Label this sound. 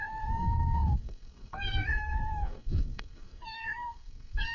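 cat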